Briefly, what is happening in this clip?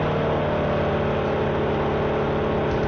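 Flight Design CTsw's Rotax 912 engine and propeller running steadily in flight, heard inside the cockpit.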